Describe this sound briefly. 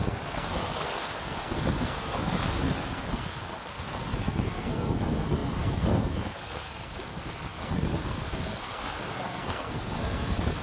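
Wind buffeting the microphone and water rushing past the hulls of a Taipan catamaran sailing at about ten knots.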